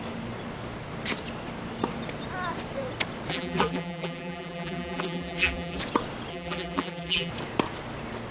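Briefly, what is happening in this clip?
Tennis balls struck by rackets and bouncing on a hard court: sharp pops at irregular intervals, often in close pairs.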